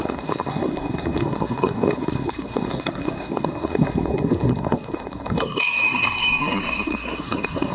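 A bicycle bell rung twice in quick succession about five and a half seconds in, its ring fading over about two seconds. Underneath runs the steady rumble and rattle of bicycles rolling along a gravel path.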